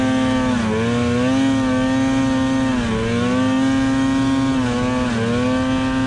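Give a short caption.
Snowmobile engine running under throttle, heard from the sled being ridden, the revs rising and falling over and over as the throttle is worked.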